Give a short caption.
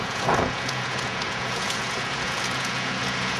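Steady outdoor hiss of a snowy park, with a low hum of distant traffic underneath.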